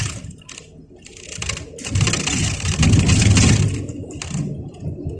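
Rapid rattling and clatter inside a moving vehicle, over a low rumble of engine and road noise. It grows loudest a little past the middle.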